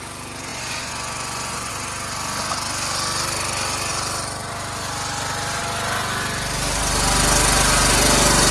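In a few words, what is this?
lawn tractor engine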